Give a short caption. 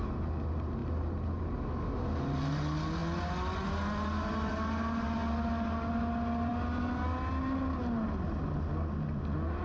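Dirt-track race car's engine heard from inside the cockpit, over a constant heavy low rumble.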